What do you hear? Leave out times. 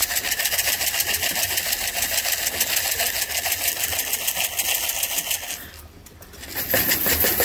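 A small engine or motor running with a rapid, even ticking clatter.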